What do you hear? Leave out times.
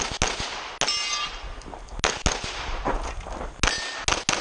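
Pistol shots during a timed competition stage: about a dozen sharp shots at irregular spacing, several fired as quick pairs on each target with short pauses between.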